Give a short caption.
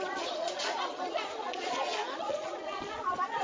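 Many voices chattering at once: a crowd of schoolchildren talking over one another, with no single voice standing out.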